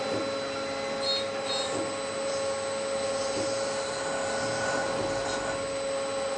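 CNC turning machine running: a steady whine with machine hum, and a soft swish repeating about every one and a half seconds.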